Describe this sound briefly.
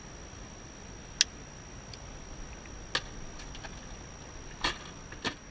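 Sharp plastic clicks and knocks from handling a plastic tackle box and its tray, five louder ones spaced out with a few small ticks between, over a faint steady high-pitched whine.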